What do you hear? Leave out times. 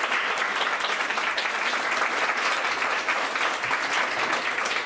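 Audience applauding.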